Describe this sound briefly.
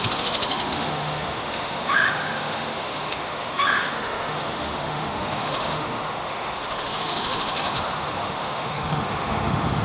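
Small songbirds calling and singing.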